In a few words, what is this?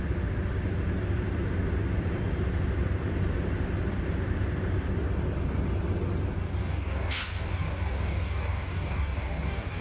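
fire truck engine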